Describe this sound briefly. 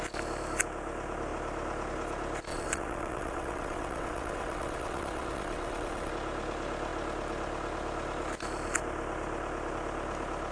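Steady hum of an idling engine, unchanging throughout.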